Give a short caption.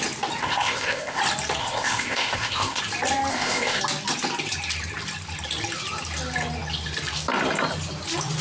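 Water splashing and trickling in a plastic bucket as it is filled and worked by hand, with small clicks and knocks throughout.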